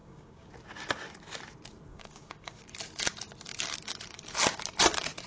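Plastic-foil wrapper of a Panini Prizm basketball card pack being torn open and crinkled by gloved hands: a run of uneven crackles, loudest in the last two seconds.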